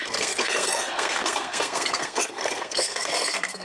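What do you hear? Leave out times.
Cups, saucers and a metal teapot on a serving tray clinking and clattering continuously as the tray is jostled.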